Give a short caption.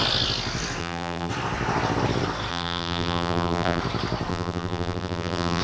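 A vehicle engine running steadily.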